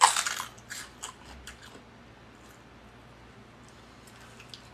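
A crisp bite snapping through a raw green plant stalk about a quarter-second in, followed by a few smaller crunches of chewing that fade within about two seconds.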